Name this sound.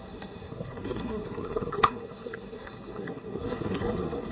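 water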